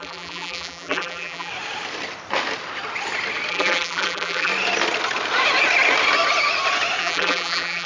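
Radio-controlled Traxxas Slash short-course truck driving on a dirt track, its motor and drivetrain whining higher and louder around the middle, then easing off. A few sharp knocks along the way.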